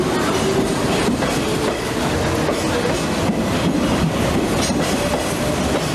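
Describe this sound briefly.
Hanshin 8000-series electric train pulling out and speeding up.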